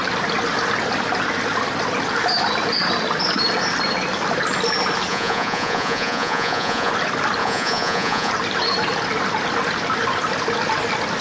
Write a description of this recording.
Recorded on a little bridge over a tiny stream in a small copse on the way down to Warbarrow beach. Sony M10